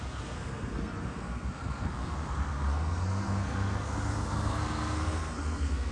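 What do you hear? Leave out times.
A motor vehicle on the road approaching and passing: a noisy rush that builds steadily.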